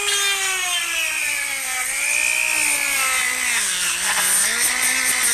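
Dremel rotary tool with a sanding drum running with a steady whine while grinding out a hole in a hard plastic chair backrest part. Its pitch sags and wavers from about a second in as the drum bears into the plastic, then climbs back near the end.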